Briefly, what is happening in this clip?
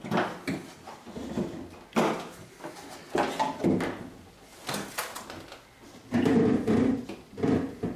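Hard plastic fridge evaporator cover being pulled out of its compartment and handled.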